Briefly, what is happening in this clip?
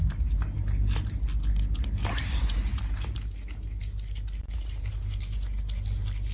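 Cat eating wet food from a tray.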